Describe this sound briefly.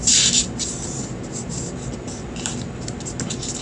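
Square origami paper being folded and creased by hand on a cutting mat: faint scratchy swipes and rustles as fingers press and run along the folds.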